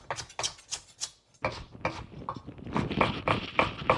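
Chef's knife chopping carrots, then celery, on a wooden cutting board: a run of knife strikes on the board, roughly four a second. After a brief break about one and a half seconds in comes a quicker run over a haze of crackly microphone static.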